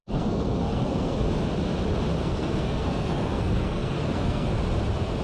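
Waterfall pouring into churning white water, a loud, steady rush that starts a moment in.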